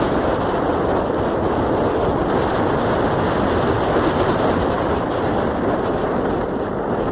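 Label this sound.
wind noise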